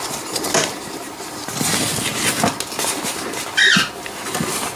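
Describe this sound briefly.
Clothing being handled and laid out.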